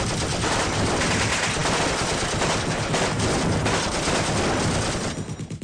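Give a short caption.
Loud, continuous gunfire.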